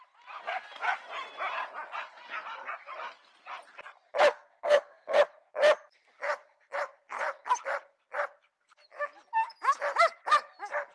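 Sled dogs in harness barking, at first several overlapping at once, then four loud sharp barks about half a second apart. More barks and yips with rising and falling pitch follow.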